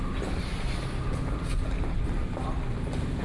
Siaogang Station, Kaohsiung City - Walking in the station
Walking in the station